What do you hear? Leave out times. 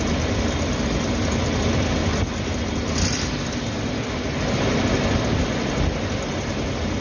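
1992 GMC C7's 6.0-litre gasoline V8 running steadily with the hood open.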